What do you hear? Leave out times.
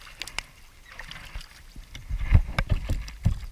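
Water splashing and sloshing close to the microphone as a hooked fish is drawn in by hand.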